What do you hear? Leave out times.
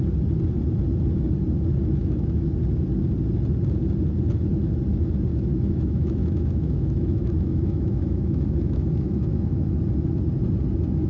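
Cabin noise of a Boeing 777-300ER climbing out: its GE90 engines at climb thrust and the airflow around the fuselage make a loud, steady low rumble, heard from inside the passenger cabin, with a faint steady tone above it.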